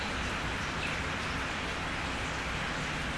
Sound effects > Natural elements and explosions
250723 234255 PH Heavy to medium rain on small backyard and metallic roof
Heavy to medium rain on small backyard and metallic roof. Recorded in July 2025 with a Zoom H6essential (built-in XY microphones). Fade in/out applied in Audacity.
cement, drops